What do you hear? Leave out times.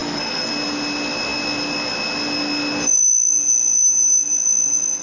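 Rüsch automatic sawing-drilling line running.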